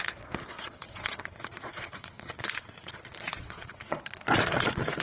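Small clear plastic zip-lock bag crinkling and rustling as it is handled, with irregular crackles and a louder stretch of crinkling near the end.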